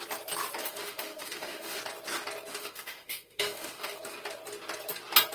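TechSew 2750 Pro industrial walking-foot sewing machine stitching: a fast run of clicking stitches over a steady motor hum, stopping for a moment about halfway through and then sewing on.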